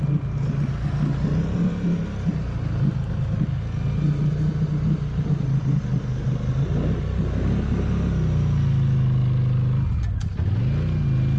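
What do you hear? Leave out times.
V-twin ATV engine working hard through deep mud.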